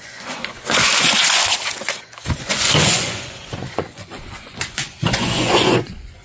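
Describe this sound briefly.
Framed pictures and their packing being handled in a box.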